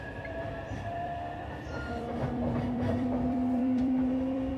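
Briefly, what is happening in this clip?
E233-3000 series electric train running, heard from on board: the traction motors' inverter tones rise slowly in pitch over a steady rumble as the train accelerates under power.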